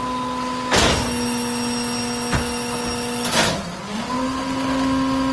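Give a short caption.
Ez-Pack Apollo rear loader garbage truck running its packer: the engine speeds up to a steady raised idle to drive the compaction cycle.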